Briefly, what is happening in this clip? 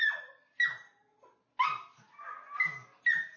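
Dogs barking.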